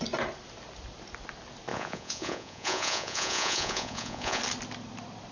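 Handling noise from a heavy axle part: a cluster of crinkles, rustles and light knocks as the steering knuckle housing pulled off a Napco 4x4 front axle is set down on a paper sheet, busiest about two and a half to three and a half seconds in.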